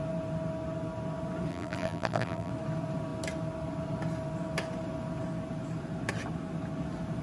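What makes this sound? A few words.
kitchen noise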